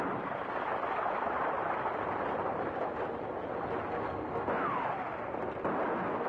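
Stagecoach team and pursuing horses galloping on a dirt road: a dense, steady clatter of hooves and rolling wheels, with a couple of sharp cracks and a short falling whine about four and a half seconds in.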